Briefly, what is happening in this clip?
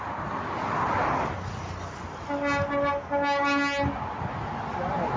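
Motorway traffic passing below, cars and lorries rushing by one after another.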